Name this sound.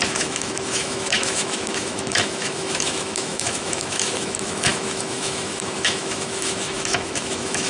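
knitting needles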